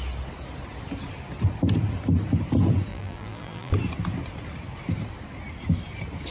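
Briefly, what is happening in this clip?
Old wooden scale parts handled on a wooden workbench.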